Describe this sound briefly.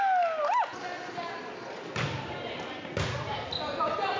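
Volleyball being played in a gym.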